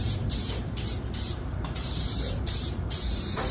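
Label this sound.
spray can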